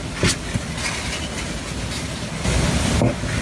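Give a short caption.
Scattered light clicks and taps with soft rubbing, the handling sounds of a finger tooling a bead of painter's caulk into a joint.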